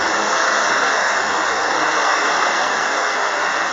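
A steady, even hiss with no distinct sounds in it.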